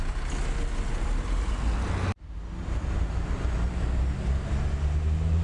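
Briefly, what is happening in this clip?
City street traffic: motor vehicles driving past.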